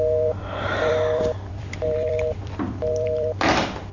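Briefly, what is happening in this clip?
Telephone busy tone beeping from a corded landline handset after the other party has hung up.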